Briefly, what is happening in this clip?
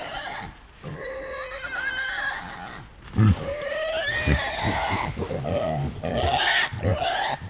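A young wild boar caught in a leg snare squeals and screams over and over, its cries gliding up and down in pitch, with low thuds among them.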